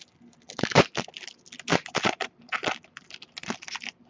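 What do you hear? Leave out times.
Foil wrapper of a Topps Strata trading-card pack being torn open and crinkled by hand, in a quick run of loud crackling tears.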